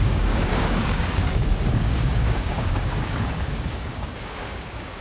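Wind buffeting the microphone over rushing sea water, a loud rumbling noise that fades away steadily toward the end.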